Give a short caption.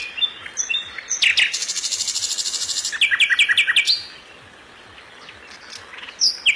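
Songbird singing: long phrases of rapid, high trills and chirps, with short pauses between phrases.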